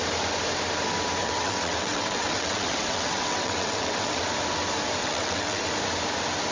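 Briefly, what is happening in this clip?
Road-rail tunnel cleaning vehicle at work: its machinery and high-pressure water cleaning system running in a steady, loud noise of rushing spray over a low hum, with a faint steady whine.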